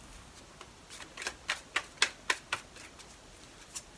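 Tarot cards being shuffled by hand: a run of faint, soft card clicks, about four a second, starting about a second in.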